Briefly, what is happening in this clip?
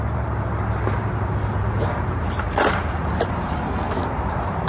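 Skateboard rolling on concrete.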